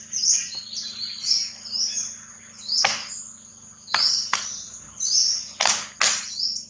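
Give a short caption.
Many small birds chirping continuously in short, high-pitched, overlapping calls.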